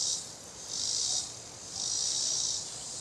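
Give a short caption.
Cicada calling.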